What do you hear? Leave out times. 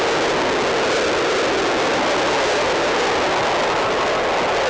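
Jet aircraft of a smoke-trailing formation team making a loud, steady roar that overloads the recording.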